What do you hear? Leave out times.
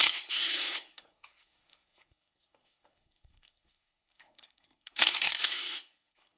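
Cordless power driver with a socket extension spinning out bolts in an engine bay.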